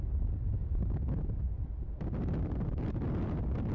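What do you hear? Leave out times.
Strong, gusty storm wind buffeting the microphone near a tornado.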